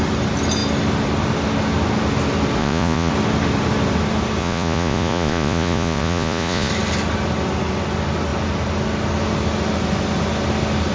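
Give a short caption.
Heavy diesel construction machinery running with a steady drone: a Wirtgen W 200 Fi road milling machine with an excavator alongside.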